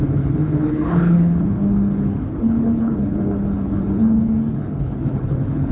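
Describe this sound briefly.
Car cabin noise while driving: a steady engine and tyre rumble.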